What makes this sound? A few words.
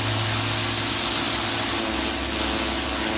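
pressure washer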